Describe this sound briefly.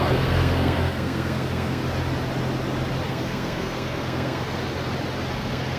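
Zenith CH 650 B light aircraft rolling along a dirt airstrip.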